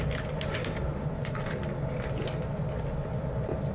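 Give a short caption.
Steady low room hum with a few faint, scattered clicks.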